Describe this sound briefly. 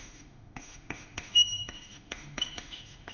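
Chalk writing on a blackboard: a run of quick taps and scraping strokes.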